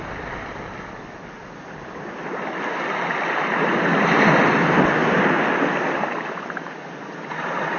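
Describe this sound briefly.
Ocean waves breaking and washing in.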